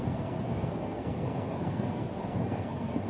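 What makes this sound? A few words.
train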